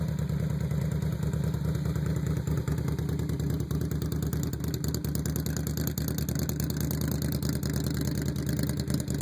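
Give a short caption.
Yamaha V-Max's V4 engine idling steadily through big stainless aftermarket mufflers.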